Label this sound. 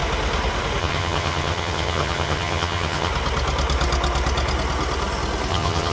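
tractor engine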